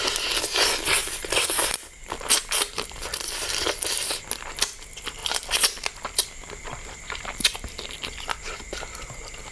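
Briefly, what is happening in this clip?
A person eating close to the microphone: biting, crunching and chewing, with many small clicks and wet smacks. A few short, louder sounds stand out.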